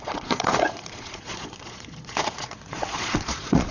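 Plastic shrink wrap crinkling and tearing in short bursts as it is stripped off a sealed trading-card box, then a single sharp knock near the end as the box is set down on the table.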